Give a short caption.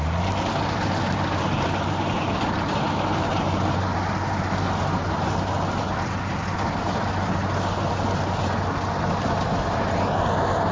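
Kubota rice combine harvester running while it cuts rice.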